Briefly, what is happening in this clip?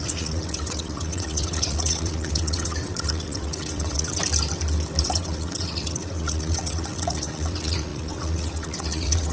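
Steady running, dripping water over a low steady hum, with a few faint clicks.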